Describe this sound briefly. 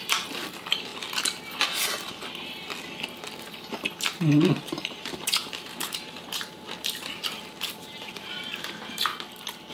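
Chewing and crunching of crispy fried pork knuckle (crispy pata) as two people eat by hand, with many small clicks and mouth smacks and scattered knocks of food and fingers on a glass dish.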